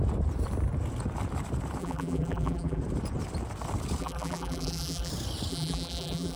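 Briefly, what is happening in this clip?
Wind buffeting the microphone, a steady low rumbling noise.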